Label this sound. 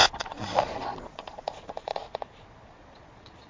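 tent fabric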